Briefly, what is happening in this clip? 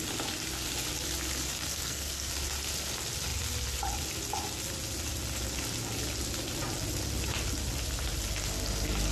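Onions, green capsicum and red chillies sizzling in hot oil in a non-stick pan, lightly fried. A wooden spatula stirs them now and then, with small scraping clicks against the pan over the steady hiss.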